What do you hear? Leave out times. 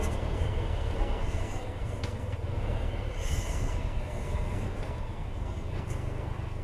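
Motorcycle running along at a steady pace, its low engine hum held steady under wind and road rush.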